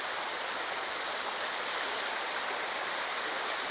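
Shallow creek water running steadily over stones.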